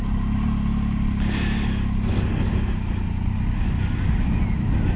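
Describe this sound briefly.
Triumph Tiger 800 XCA's three-cylinder engine pulling the bike along a gravel track.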